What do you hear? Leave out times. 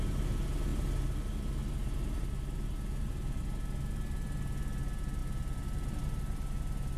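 Cabin noise of a Eurocopter AS350 B2 Écureuil helicopter in flight: a loud, steady low drone of rotor and engine, with a thin high turbine whine above it.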